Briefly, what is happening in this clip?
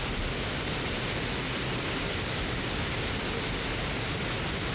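Wind blowing steadily.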